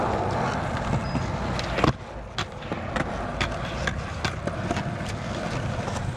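Skateboard wheels rolling over rough concrete with a steady grind, broken by several sharp clacks of the board as it is popped and lands. The loudest clack comes a little under two seconds in.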